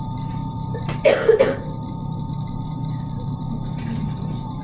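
A person coughing: a short fit of two or three coughs about a second in, over a steady background hum with a thin steady tone. A sharp click near the end.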